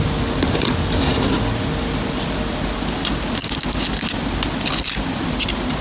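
Small clicks and light crinkles of miniature plastic toy groceries being handled: one sharp click about half a second in, then a scatter of soft ticks and crinkles as tiny plastic bags of toy carrots and potatoes are picked up.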